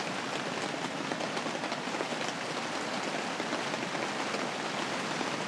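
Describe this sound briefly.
Steady rain falling on a camping shelter's fabric roof and walls.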